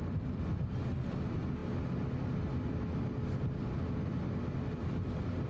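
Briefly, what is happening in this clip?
Cabin noise of an Airbus A350-900 taxiing: its Rolls-Royce Trent XWB engines at low taxi power and the aircraft rolling along the taxiway, heard as a steady low rumble with a faint steady hum.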